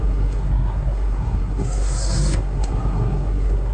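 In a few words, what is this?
yarn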